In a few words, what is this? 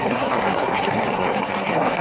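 boiling pot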